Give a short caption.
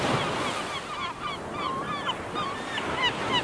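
Wind gusting across the microphone in uneven swells.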